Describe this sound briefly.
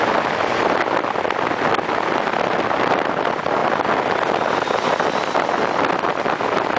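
Honda CB1300 motorcycle under way at road speed, heard from on board: a steady rush of wind and engine noise with no change in pace.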